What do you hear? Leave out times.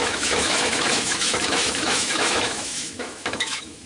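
Stir-fry vegetables (julienned carrots, bok choy, cabbage, bean sprouts) sizzling in a hot wok as they are tossed and stirred: a loud, steady hiss with many small scrapes and clatters.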